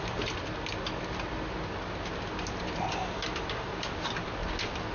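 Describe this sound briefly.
Light, irregular clicks and taps of PC power and fan cables and their plastic connectors being handled and routed behind a PC case's motherboard tray, over a steady low hum.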